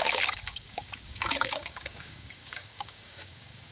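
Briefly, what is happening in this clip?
Pomegranate juice and pulp splashing as it is scooped with a steel tumbler and poured into a strainer over a steel pot.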